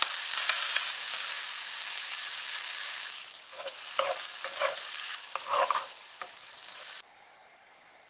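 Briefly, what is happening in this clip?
Spinach and mushrooms sizzling steadily as they stir-fry in a nonstick frying pan, their moisture cooking off. Wooden chopsticks click and scrape against the pan now and then as the greens are turned. The sizzle jumps abruptly louder or softer several times.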